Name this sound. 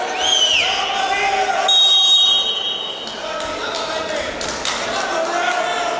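whistle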